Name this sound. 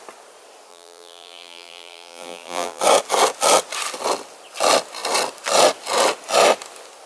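saw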